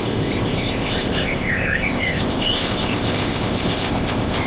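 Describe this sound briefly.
Songbirds chirping and warbling over a steady outdoor hiss.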